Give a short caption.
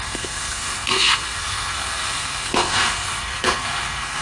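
Noodles with minced pork sizzling in a metal wok while a metal spatula stirs and tosses them, scraping and clanking against the pan.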